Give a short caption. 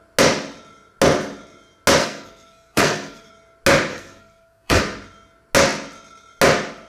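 Meat being pounded flat on a wooden cutting board.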